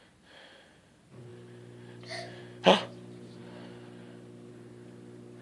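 A faint, steady machine hum starts about a second in and holds. About halfway through, a toddler lets out one short, sharp breath.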